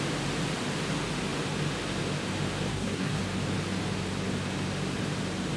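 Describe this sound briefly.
Steady running noise of PCB recycling plant machinery.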